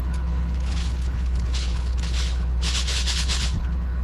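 Wrapping paper being torn and crinkled as a gift is opened, in irregular rustles with the loudest tearing about three seconds in, over a steady low hum.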